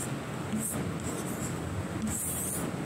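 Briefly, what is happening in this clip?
Chalk writing on a blackboard, faint: a few short scratching strokes.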